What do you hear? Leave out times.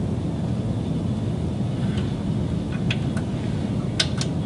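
Small plastic clicks and taps of MPO fiber connectors being handled and seated in a fiber chassis blade, scattered over a steady low hum.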